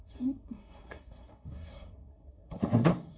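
Knocks and bumps of household objects being handled, a small one about half a second in and the loudest cluster just before three seconds in.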